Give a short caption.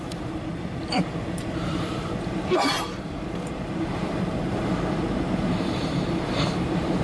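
Freight train of autorack cars rolling past with a steady rumble of wheels on rail.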